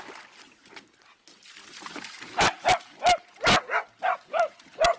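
Water splashing in a tub, then a small dachshund-mix dog starts barking about halfway through: a rapid run of short, high yaps, about three a second.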